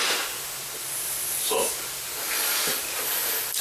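A man's short, breathy snort-like exhale just after the start, then a quiet spoken "so" and low room tone.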